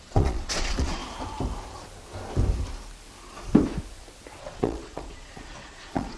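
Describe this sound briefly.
A drop-in bathtub knocking and bumping against the floor and wall as it is lifted out and tipped up on end.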